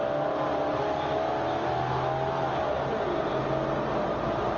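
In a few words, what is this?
bus engine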